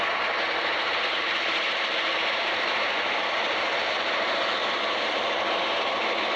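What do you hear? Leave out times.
Rio Grande EMD F9 diesel locomotives passing close with a loud rushing run.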